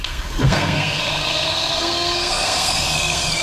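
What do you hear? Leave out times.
Compound mitre saw: the blade winds down after a cut.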